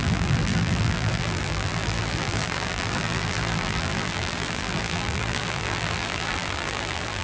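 Steady rain falling on a paved street, an even hiss with scattered close drip ticks, and a low rumble that fades away over the first couple of seconds.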